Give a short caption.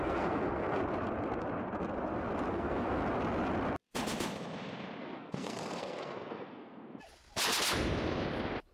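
BM-21 Grad multiple rocket launchers firing 122 mm rockets.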